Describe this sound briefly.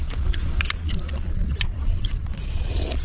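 Close-up biting and chewing as a grilled lamb rib is eaten off the bone, with many small clicks and smacks, over a steady low rumble.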